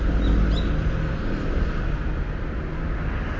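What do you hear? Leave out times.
Steady urban traffic hum.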